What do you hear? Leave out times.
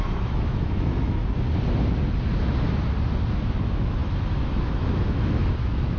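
Steady wind buffeting the microphone while riding an electric motorcycle along a road, drowning out the nearly silent hub of the electric drive.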